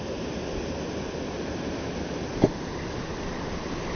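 Ocean surf washing and foaming in the shallows, a steady rushing noise, with one short click about two and a half seconds in.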